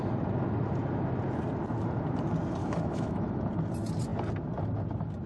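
Road and engine noise inside the cabin of a 2007 Lexus ES 350 being driven. The noise eases off toward the end as the car brakes toward a stop in a test of its front brakes.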